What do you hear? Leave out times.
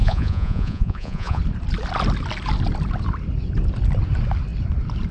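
Water sloshing and small splashes around a person wading chest-deep in the sea, over a steady low wind rumble on the microphone.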